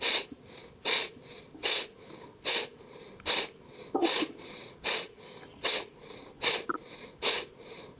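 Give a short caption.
Breath of fire.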